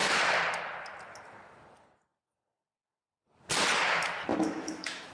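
Two shots from a Marlin 70 semi-automatic .22 LR rifle, about three and a half seconds apart. Each crack echoes and dies away over about two seconds under the covered range roof.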